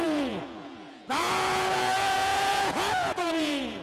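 A man shouting a drawn-out religious slogan into a microphone over a loud PA system, each call held on one steady pitch for one to two seconds, with a short break about a second in.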